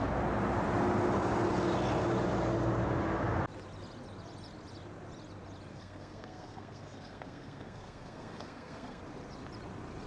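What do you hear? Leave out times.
Road traffic noise from a highway.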